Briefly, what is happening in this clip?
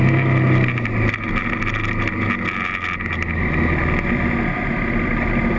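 Honda CRF1000L Africa Twin's parallel-twin engine running as the bike is ridden on a gravel track, the engine note rising and falling with the throttle and dropping away briefly a couple of times.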